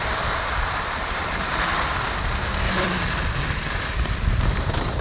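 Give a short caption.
Wind buffeting a moving camera's microphone, a low rumble, over the hiss of skis sliding and scraping across groomed snow.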